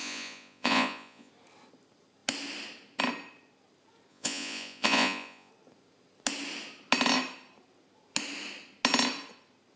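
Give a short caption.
Hammer striking a hand-held stamping punch to stamp marks into a red-hot steel bottle opener on the anvil.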